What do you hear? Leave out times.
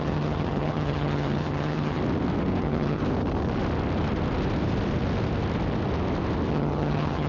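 Aerolite 103 ultralight in level flight: steady wind rushing through the open cockpit mixed with the drone of its engine, with heavy wind buffeting on the microphone.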